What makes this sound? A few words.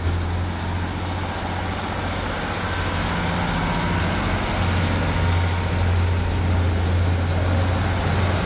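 diesel train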